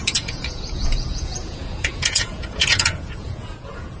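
Light metallic clicks and taps of a wrench and feeler gauge on an engine's rocker-arm valve adjusters during a valve clearance (tappet) adjustment: a few quick clicks at the start, a sharp one a couple of seconds in, and a short cluster about a second later.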